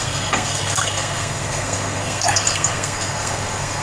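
Water being poured from a glass jug into a non-stick wok, then a few scattered drips and light taps, over a faint low steady hum.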